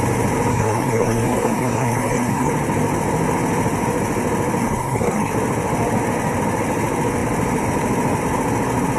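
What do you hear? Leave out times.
Go-kart engine idling steadily.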